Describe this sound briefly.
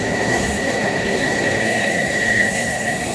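Long freight train of covered hopper cars rolling past on curved track: a steady rumble of wheels on rail.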